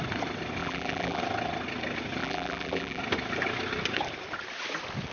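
Steady outdoor hiss of wind and water on a lake, with a faint whirr that comes and goes in the first half and a few light clicks.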